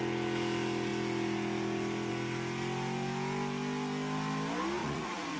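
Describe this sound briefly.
Pickup truck engine at full throttle, pulling a weight-transfer sled down a dirt track.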